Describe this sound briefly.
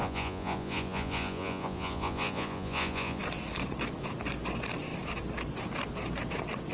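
Sheet of paper being handled.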